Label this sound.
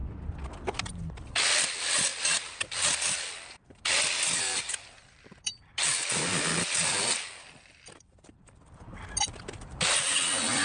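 power tool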